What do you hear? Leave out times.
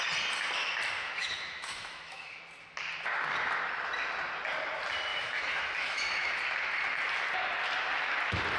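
Table tennis ball struck back and forth by the rackets and bouncing on the table in quick, sharp pings through two rallies, over a steady hiss of hall noise.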